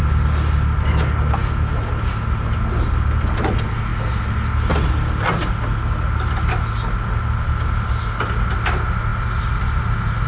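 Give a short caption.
Scattered clicks and knocks of a pilot climbing into a parked Cessna 140A's cabin and settling in.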